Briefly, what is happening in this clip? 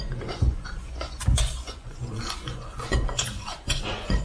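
Raw broccoli being bitten and chewed: irregular crisp crunches and snaps of florets and stalk.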